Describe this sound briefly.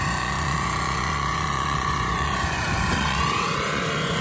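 Engine of an 8-horsepower Iseki walk-behind bed-forming machine running steadily.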